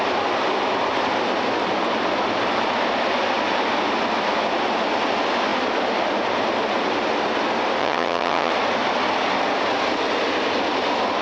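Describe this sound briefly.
RS-25 liquid-hydrogen/liquid-oxygen rocket engine firing on a test stand during a hot-fire test: a steady, unbroken rush of noise.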